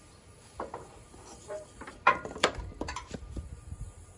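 Metal clinks and knocks as the piston rod of a John Deere 158 loader's bucket cylinder is slid out of its barrel. They are loudest around the middle, with one last clink near the end.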